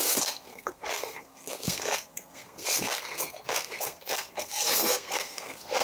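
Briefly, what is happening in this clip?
Close-miked chewing: crisp, wet crunching of raw minari (Korean water parsley) stalks eaten with pork belly, many quick crunches with a few louder bites.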